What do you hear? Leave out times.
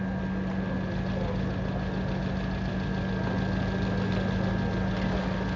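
A steady low machine hum, like an engine running at idle, with a faint thin high whine above it.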